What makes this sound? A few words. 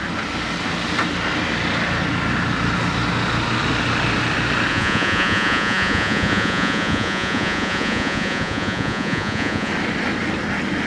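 duck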